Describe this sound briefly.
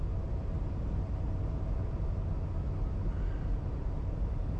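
Steady drone of a 2016 Kenworth T680 semi truck on the move, heard inside the cab: its Paccar MX-13 inline-six diesel running at an even pace along with tyre and road noise, deepest at the low end with a few faint steady tones.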